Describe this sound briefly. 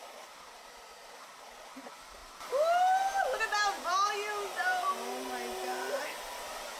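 A DevaDryer hair dryer with a diffuser attachment running steadily, blowing on curly hair.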